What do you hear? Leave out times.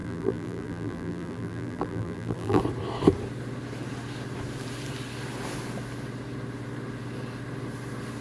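Steady low indoor hum, like an air conditioner or appliance running.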